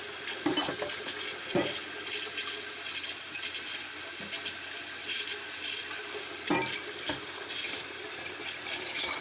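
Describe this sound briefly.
Dishes and cutlery clinking and knocking against each other while being hand-washed at a sink, in scattered clusters of sharp clinks over a steady hiss of running water.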